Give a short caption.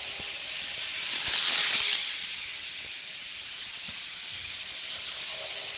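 Model Yokosuka-colour commuter train running laps of a KATO Unitrack N-scale oval.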